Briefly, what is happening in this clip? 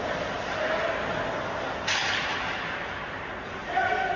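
Ice hockey play on a rink: many sharp cracks and thuds of sticks and the puck striking the ice and boards.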